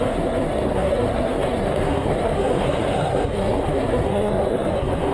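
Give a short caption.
Steady, loud rush of wind over a wing-mounted camera's microphone as a hang glider flies, an even roar with no break or change.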